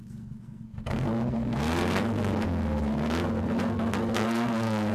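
1995 Nissan 240SX S14's 2.4-litre four-cylinder engine heard at the exhaust: idling, then revved hard about a second in, its pitch rising and falling as the throttle is worked. The owners say it has real bad gas in it and blame that for it nearly dying.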